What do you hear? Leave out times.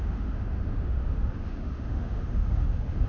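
City street background: a steady low rumble of traffic.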